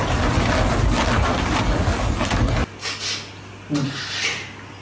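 Scuffling and rustling of bedding as a young caracat wrestles with a hand on a mattress, stopping abruptly about three seconds in. After that come two short breathy sounds.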